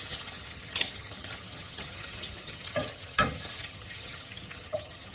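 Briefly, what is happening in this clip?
Scrambled eggs sizzling in a MICHELANGELO 10-inch copper nonstick frying pan with a titanium ceramic interior, a steady frying hiss, while a slotted spatula stirs and turns them with light clicks and scrapes against the pan.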